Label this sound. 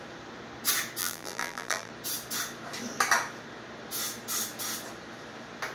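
spray can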